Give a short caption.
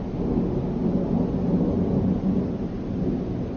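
Thunder rumbling low, swelling and easing a couple of times as it slowly fades.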